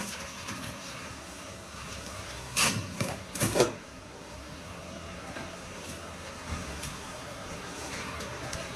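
Stainless-steel lids and cups clattering at a self-serve drink counter, with two sharp knocks about two and a half and three and a half seconds in. A steady low hum runs underneath.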